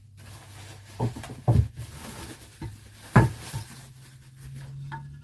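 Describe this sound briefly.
Bubble wrap rustling and crinkling as it is pulled off wooden rack pieces, with a few sharp knocks.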